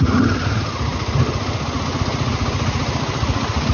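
Motorcycle engine running with an even, low pulsing note.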